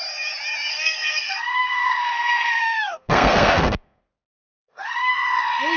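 High-pitched, long-held squealing sounds, voice-like and steady in pitch, two of them, with a short harsh burst of noise between them about three seconds in.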